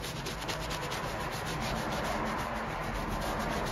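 Bristle brush scrubbing a leather work boot coated in soapy lather, in rapid back-and-forth strokes, several a second.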